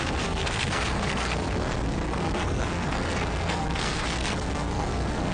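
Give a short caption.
Go-kart engine running at speed, heard from onboard the kart, with wind buffeting the microphone. Loud and distorted throughout.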